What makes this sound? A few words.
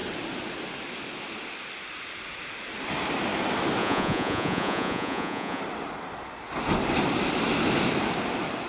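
sea waves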